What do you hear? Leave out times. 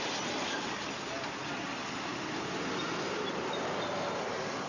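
Heavy diesel trucks driving slowly over a railway level crossing one after another, engines running and tyres rolling, with motorcycles passing alongside.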